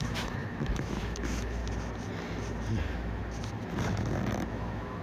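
Rustling and handling noise with scattered sharp clicks as the phone is moved about, over a faint steady hum.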